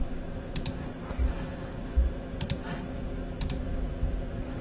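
Computer mouse clicked three times, each click a quick double tick of button press and release, faint, with a couple of soft low bumps between them.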